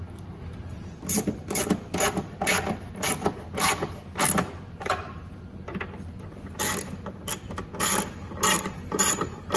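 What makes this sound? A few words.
ratchet wrench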